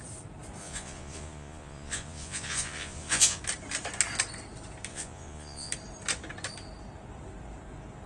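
Scattered light clicks and clatter of small laptop parts being searched through and handled on a repair bench, thickest in the first half, over a steady low hum.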